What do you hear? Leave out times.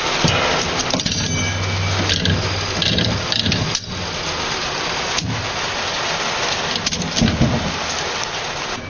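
Aristocrat Arcadian 65 mechanical slot machine in play: the reels spin and stop with repeated clicks and clunks from the mechanism. Pennies rattle and clatter into the metal payout tray.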